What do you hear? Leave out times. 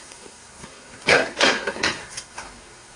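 Handling noise from a plastic fashion doll and its clothes: scattered light clicks.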